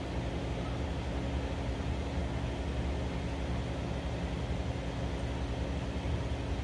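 A steady machine hum with a constant low drone and a held tone above it, unchanging throughout.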